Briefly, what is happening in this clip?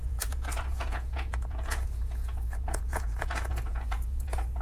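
Small Phillips screwdriver backing out laptop bottom-cover screws: irregular small clicks and ticks of the bit in the screw heads and of the hands on the case, over a steady low hum.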